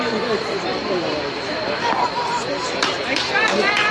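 Several people talking at once, indistinct and overlapping. A quick run of sharp clicks comes near the end.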